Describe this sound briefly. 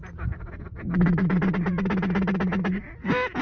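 Mallard duck calls blown up close: a long, very fast feeding chatter.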